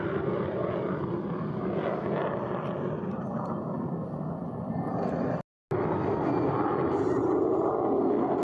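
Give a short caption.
F/A-18F Super Hornet's twin turbofan jet engines at full power on takeoff and climb-out, most likely in afterburner.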